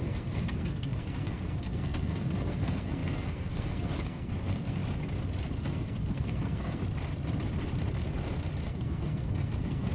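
Car driving along a rural road, heard from inside the cabin: steady engine and tyre noise.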